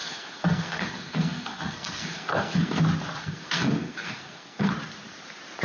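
Irregular knocks and thuds on wooden framing and plywood, about half a dozen spread over a few seconds, as someone climbs up into a wooden loft, with clothing brushing against the microphone.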